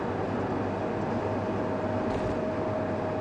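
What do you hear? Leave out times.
Steady road and engine noise heard from inside a car cruising on a highway, with a thin steady whine over it for most of the time.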